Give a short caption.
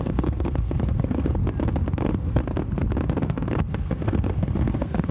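Aerial fireworks shells bursting in a rapid, continuous barrage of bangs and crackles, over heavy wind rumble on the microphone.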